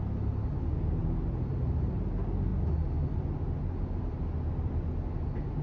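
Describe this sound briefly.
Lower-deck interior sound of an Alexander Dennis Enviro500 Euro 5 double-decker bus.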